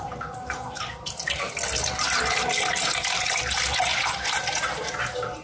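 UHT milk pouring in a stream from a carton into a plastic measuring jug. It is faint, starts about one and a half seconds in, is loudest in the middle and tails off near the end.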